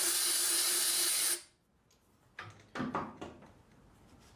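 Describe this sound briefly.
Metal lathe spindle running down after a finishing boring pass.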